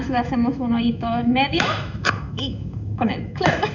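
An unbent paper clip being forced through the bottom of a cup, giving three sharp clicks a second or so apart as the point pokes through; it is a little hard to poke through. Low speech runs under the first half.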